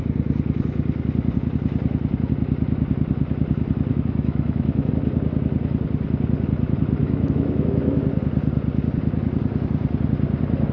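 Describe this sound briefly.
Motorcycle engine running at a steady speed.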